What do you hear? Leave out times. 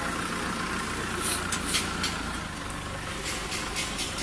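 Sharp metallic clicks from a hand tool worked on the steel frame of a roller heat press.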